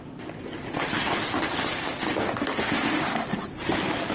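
Cardboard shipping box being opened and its packing rummaged through by hand: a dense crackling rustle with many sharp snaps, starting about a second in.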